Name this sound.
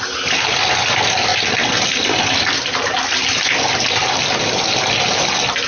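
bathtub faucet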